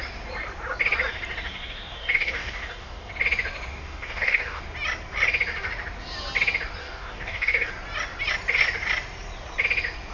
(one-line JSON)
{"title": "Base de sports et loisirs des Quinze sols, Zone de Loisirs des Quinze Sols, Blagnac, France - Ragondins et batraciens à la ripisylve #1", "date": "2020-05-25 21:00:00", "description": "Très rapidement, après avoir posé ce piège à son pour la nuit, la vie sauvage de ce petit paradis de nature (en pleine Métropole toulousaine... sonouillard oblige...) reprend. Il n'aura pas été vain de venir en repérage quelques jours plutôt sans laisser les micros pour décider du meilleur endroit pour le faire. Et, en effet, les petites boules de poils que j'avais entrevu nager en nombre à la surface de l'étang, n'auront pas manqué de faire entendre leurs drôles de voix, pleine de candeur et d'émotion.\nUsi Pro (AB) + Zoom F8", "latitude": "43.66", "longitude": "1.40", "altitude": "125", "timezone": "Europe/Paris"}